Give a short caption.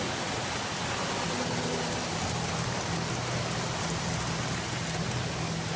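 O-gauge model trains running on the layout's track: a steady rushing rumble.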